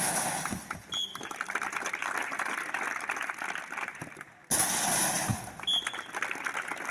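A crowd of seated students clapping and cheering for tumbling runs, a dense clatter of hand claps that cuts back in suddenly a little before five seconds in. A short high tone sounds about a second in and again about six seconds in.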